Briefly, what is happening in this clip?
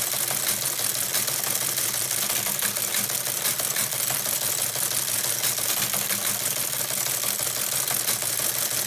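Teletype Model 15 teleprinter printing a run of text: a rapid, even mechanical clatter over a steady motor hum.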